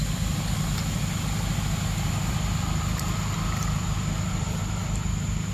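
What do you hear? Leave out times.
Steady low rumble with a constant faint high-pitched whine above it, and a few soft clicks.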